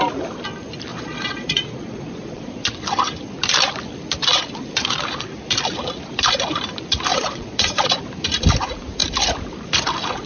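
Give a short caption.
A long metal digging bar striking and prying among river stones and gravel in shallow water.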